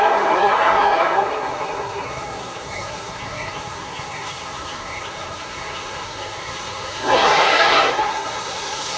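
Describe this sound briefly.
Norfolk Southern freight locomotive's air horn sounding a series of blasts as the train approaches.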